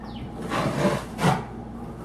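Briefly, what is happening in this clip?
A 10-inch steel taping knife scraping stiff, half-set joint compound across a drywall ceiling patch, in short irregular strokes.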